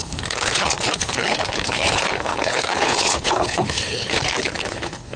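Thin clear plastic packaging bag crinkling and rustling as it is torn open and pulled off by hand, a dense irregular crackle that eases off near the end.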